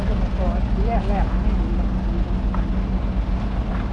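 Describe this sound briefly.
Outdoor ambience with people talking in the background.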